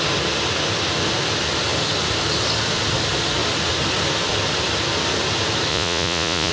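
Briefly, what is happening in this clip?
Steady, even hiss of noise with no speech.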